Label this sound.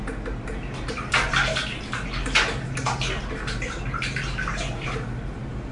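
water splashing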